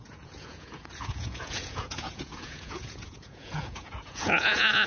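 Dog panting hard close by, the rapid breaths loudest for about half a second, four and a half seconds in.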